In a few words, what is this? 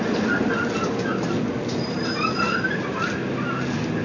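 train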